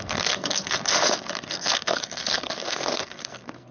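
Foil wrapper of a 2012 Certified football card pack crinkling and tearing as it is ripped open by hand: a dense run of crackles that dies away near the end.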